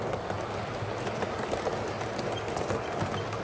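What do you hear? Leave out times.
Model train running on its track: a steady rolling hum of the motor and wheels, with quick small clicks as the wheels pass over rail joints and points.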